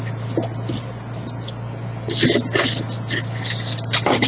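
Paper rustling and crinkling, with small clicks, as jewelry chains and pendants are handled on a paper envelope. The rustling starts about halfway in, and there is one sharp click near the end.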